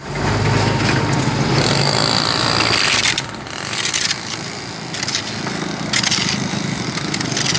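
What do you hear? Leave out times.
Portable drum concrete mixer running, the wet mix churning in its turning drum.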